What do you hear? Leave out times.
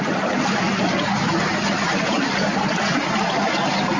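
Steady rushing outdoor noise, water-like, with a low steady hum beneath it and a few faint high chirps.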